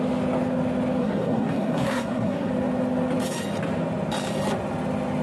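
Electric band saw running with a steady hum as whole tilapia are pushed through the blade. A few short rasps come as the blade cuts through the fish.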